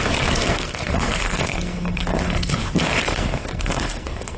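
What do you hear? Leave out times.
Packaging being opened by hand.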